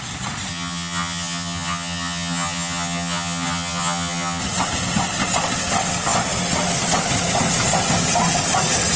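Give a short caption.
BR Standard 5 4-6-0 steam locomotive No. 73082 Camelot working a train toward the listener, its exhaust beats coming in an even rhythm and growing steadily louder as it draws near.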